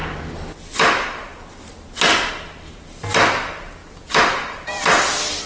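Kitchen knife chopping an ingredient on a cutting board: six slow, single strokes about a second apart, each a sharp knock with a short ring.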